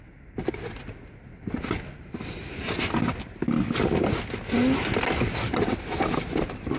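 Handling of a GoPro Hero 4 retail box: the cardboard box and its plastic camera insert rustle and slide, with scattered clicks and taps. The sharpest knocks come about one and a half seconds in and again just before the end.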